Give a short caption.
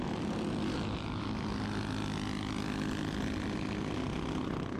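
Small single-cylinder mini bike engines running under way, a steady engine note whose pitch shifts as the throttle changes.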